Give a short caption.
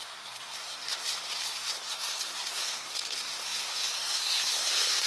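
Upright vacuum cleaner sucking dry, crunchy debris off a carpet mat.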